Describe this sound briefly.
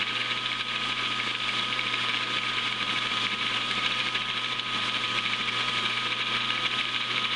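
Metal lathe running with its chuck spinning a 1018 steel round-stock blank while taking a facing cut: a steady motor and gear hum with a high whine and cutting hiss.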